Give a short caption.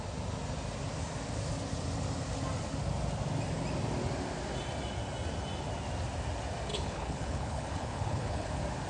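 Steady street traffic noise: a low rumble of passing vehicles.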